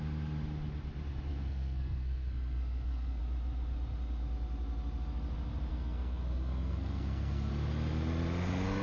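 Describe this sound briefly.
Vehicle engine under way. Its pitch holds steady.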